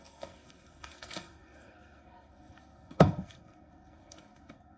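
A single sharp thump about three seconds in, against a quiet room with a few faint clicks and a faint steady hum.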